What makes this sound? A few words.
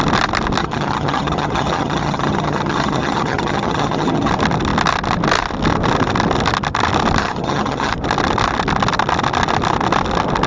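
wind noise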